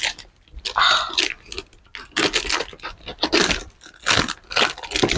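Plastic shipping wrapping on a parcel being torn and crinkled by hand, then cut with scissors, in a series of short irregular rips.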